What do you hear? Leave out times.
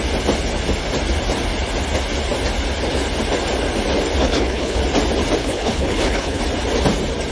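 Model freight train rolling past: a steady rumble of boxcar wheels on the track, with fast, continuous clicking.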